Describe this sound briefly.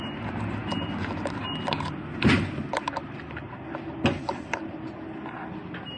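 Manual pallet jack carrying a loaded pallet, rolling across a trailer floor: a steady low rumble broken by a few knocks.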